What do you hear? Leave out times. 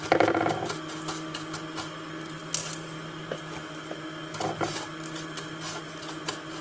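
A steady mechanical hum from a kitchen appliance runs under soft handling knocks as dough pieces are moved onto a tray and rolled in breadcrumbs.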